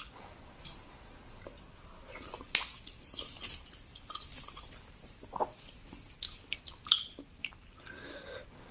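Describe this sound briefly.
Close-miked chewing of eba (cassava garri) dipped in egusi soup: irregular wet smacks and clicks of the mouth.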